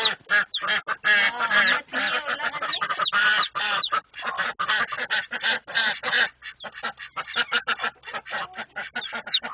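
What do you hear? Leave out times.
A hen and her chick calling.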